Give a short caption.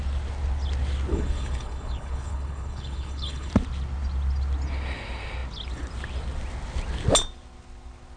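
A driver striking a golf ball off a tee on a slow swing.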